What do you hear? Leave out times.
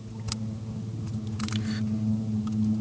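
Small clicks and crinkles of shiny masking tape being pressed and smoothed down by hand and with a plastic stick around a speaker label.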